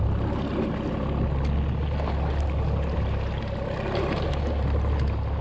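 Steady low rumble of a small fishing boat under way at trolling speed: outboard motor noise mixed with wind on the microphone.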